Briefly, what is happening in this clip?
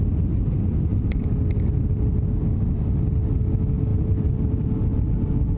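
Steady jet airliner cabin noise on approach.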